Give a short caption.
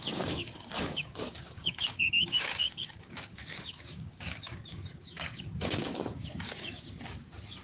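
Rustling and flapping in short strokes, with scattered short, high bird chirps.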